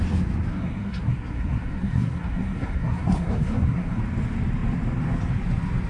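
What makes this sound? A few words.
train interior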